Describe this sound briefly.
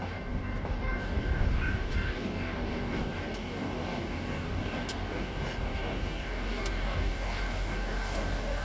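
Steam locomotive #4960, a 2-8-2 Mikado.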